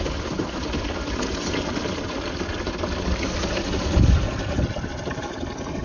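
Water poured steadily from a plastic jerrycan into the pipe of a borewell water pump, priming the pump. A low thump comes about four seconds in.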